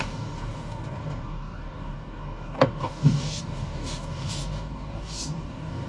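Interior of a BMW X3 M40i with its 3.0-litre turbocharged inline-six idling as a low, steady hum while the car reverses. There are two short clicks about two and a half seconds in, and soft rustles as the steering wheel is turned hand over hand. About five and a half seconds in, a louder low engine rumble comes in as the car pulls away.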